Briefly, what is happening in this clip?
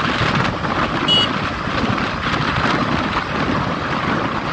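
Motorcycle running along a road at a steady pace, its engine mixed with wind and road noise.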